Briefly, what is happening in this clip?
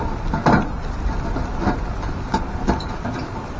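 Scattered light clicks, taps and scrapes of the sheet-metal pieces of a Seek Outside SXL tent stove being handled and fitted together.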